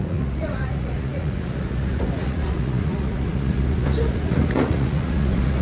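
Steady low rumble of a nearby motor vehicle running, with faint background voices and a brief click about five seconds in.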